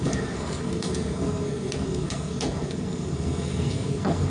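A spatula stirring and scraping grated coconut and spices as they roast in a nonstick frying pan, with a handful of sharp clicks of the spatula against the pan over a steady low rumble.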